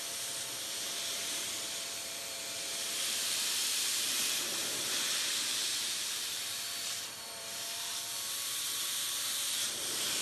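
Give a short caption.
Vax Power Pet bagless upright vacuum cleaner running, drawing air through its hose and a brush-tipped hand tool worked over sofa upholstery: a steady rushing hiss with a motor whine. The rush swells and eases a few times as the nozzle presses onto and lifts off the fabric.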